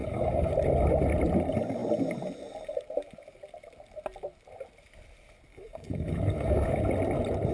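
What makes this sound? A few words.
scuba bubbles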